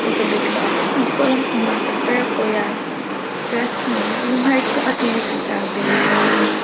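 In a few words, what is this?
cricket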